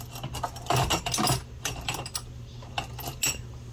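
Small metal objects clinking and rattling as they are handled, in short clatters: one at the start, a busier run about a second in, and a few more near three seconds.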